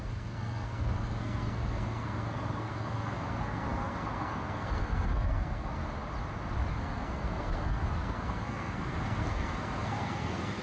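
Steady outdoor background hum, like distant road traffic, with a gust of wind buffeting the microphone about four and a half seconds in.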